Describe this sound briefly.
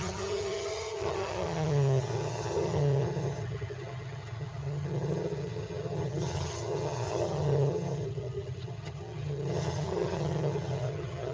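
Off-road 4x4's engine revved hard again and again.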